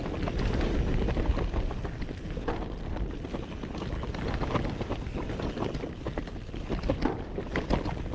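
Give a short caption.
Mountain bike descending a downhill trail: continuous tyre noise and dense, irregular rattling and knocking as the bike runs over rough ground, with wind buffeting the microphone.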